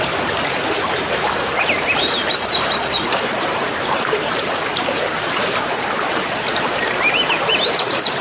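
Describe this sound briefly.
Creek water rushing and burbling over rocks.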